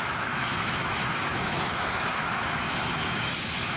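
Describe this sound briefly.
English Electric Lightning's twin Rolls-Royce Avon turbojets running on the ground.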